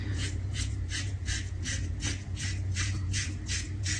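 Karve Overlander safety razor scraping through lathered stubble in short, quick strokes, about four or five a second, over a faint low hum.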